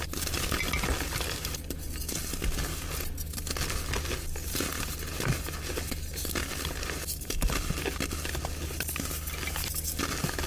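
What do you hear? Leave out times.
Dyed, reformed gym chalk being crushed by hand.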